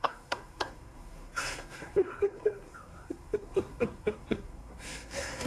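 A man and a woman laughing in short repeated ha-ha bursts, a few a second, with a brief lull about a second in before a second run of laughter.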